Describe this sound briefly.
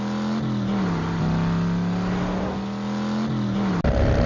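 Cars' engines revving hard, rising and falling in pitch again and again, with tire squeals and skids, in an edited sequence that cuts abruptly between shots.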